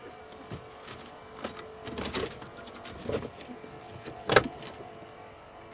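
Hydraulic rescue tool cutting and spreading a car's roof pillar, over a faint steady hum from the hydraulic power unit. Several sharp cracks and creaks of sheet metal tearing come through, the loudest about four and a half seconds in.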